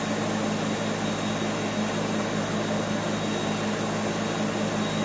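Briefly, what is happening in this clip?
A steady machine drone.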